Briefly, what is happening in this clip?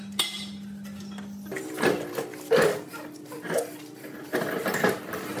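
Metal knocks and clanks.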